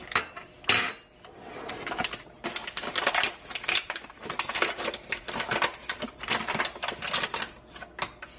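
A bag of coffee crinkling and rustling as it is handled and opened, a dense crackle of many small clicks. About half a second in there is one sharp knock, like a metal spoon set down on the counter.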